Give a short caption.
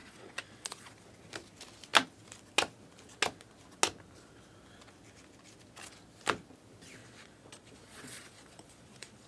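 Panini Mosaic trading cards being flipped through one at a time in a hand-held stack: faint, irregular flicks and clicks of card edges, a few of them sharper than the rest.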